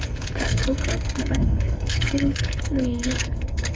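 Pokémon trading cards handled and shuffled in the hands: a quick, irregular run of light clicks and flicks as the cards slide over one another, over a steady low rumble.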